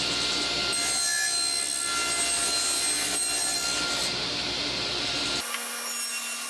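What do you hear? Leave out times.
Table saw blade cutting through half-inch construction-grade plywood.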